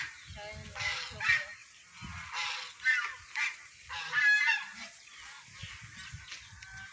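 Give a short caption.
Poultry calling.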